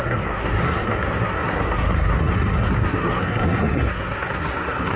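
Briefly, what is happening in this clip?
Engine of a Mastermind crop-spraying machine running.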